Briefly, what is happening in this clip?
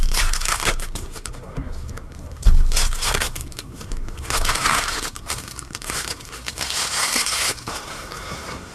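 Trading-card packs and box wrapping being torn open and crinkled, a rustle of paper and plastic that comes and goes, with about five sharp thumps of items knocked down on the table.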